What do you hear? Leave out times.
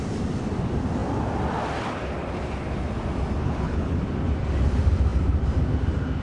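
BNSF double-stack intermodal train of well cars rolling past on curving track: a steady rumble of steel wheels on rail with clickety-clack.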